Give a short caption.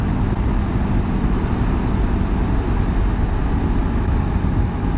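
Suzuki V-Strom 1000's V-twin engine running at a steady cruising speed, with wind rushing over the microphone.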